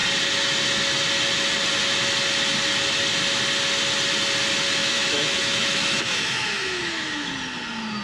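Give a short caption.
Vacuum cleaner set to blow, switched on with a sharp start and its motor spinning up to a steady whine.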